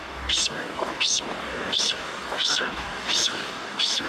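A bird calling a short, high note that rises and falls quickly, repeated about six times at an even pace.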